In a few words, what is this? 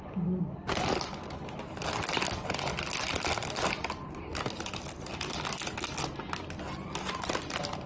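packaging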